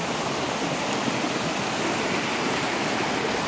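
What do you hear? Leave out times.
A rocky mountain stream pouring over a small cascade, with a steady rush of water.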